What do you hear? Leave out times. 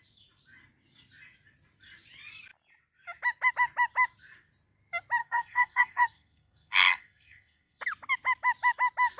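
Indian ringneck parakeets calling in bouts of rapid, evenly spaced short chirps.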